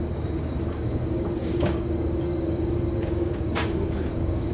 ICE Ffm - Cologne - Bistro
working conditions: ICE3 board bistro, people ordering. background soundscape of engine and various changing high freqiencies.
(zoom h2, builtin mics, 120°)